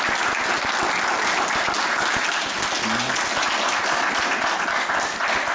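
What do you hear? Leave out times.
Audience applauding.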